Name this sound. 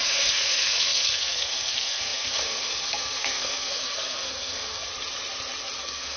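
frying food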